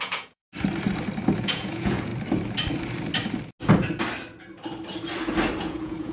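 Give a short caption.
Small metal parts of a sewing machine clicking and clinking as they are fitted and adjusted by hand.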